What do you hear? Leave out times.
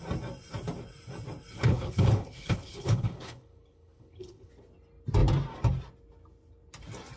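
Tap water running into a stainless steel kitchen sink while pots are rinsed, with frequent sharp knocks and clatters of metal pots against the sink.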